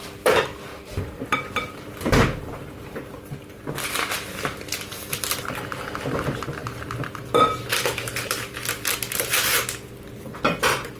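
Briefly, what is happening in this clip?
Small metal wire whisk beating an egg, sugar and crème fraîche batter in a glass bowl: stretches of rapid scraping and swishing, with sharp clinks of metal against the glass now and then.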